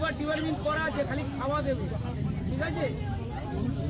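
Crowd chatter: several voices talking at once, over a low steady rumble.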